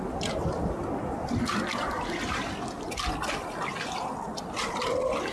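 Small waves lapping against a concrete embankment: quick, irregular wet splashes and drips, with soft clicks among them.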